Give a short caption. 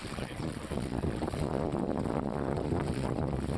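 River water rushing and splashing around wading legs, with wind buffeting the microphone.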